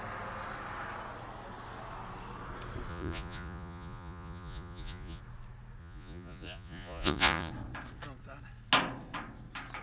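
Ratchet strap being worked to tie a car down on a trailer: irregular metal clicks and clanks, the loudest a sharp clank about seven seconds in, over a steady low hum.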